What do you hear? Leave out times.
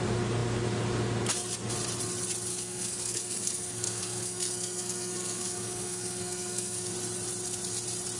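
Submerged arc welding equipment running: a steady mechanical hum with a constant low tone under a hiss.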